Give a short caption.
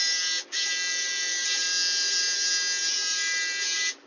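Corded electric grooming clippers running with a steady hum while cutting a Welsh terrier's coat.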